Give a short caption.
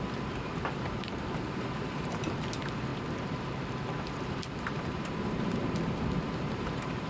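Steady thunderstorm rain and wind noise, with scattered sharp ticks of hailstones striking nearby.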